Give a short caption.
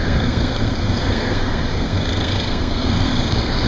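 Calico cat purring while being stroked: a faint, steady low rumble.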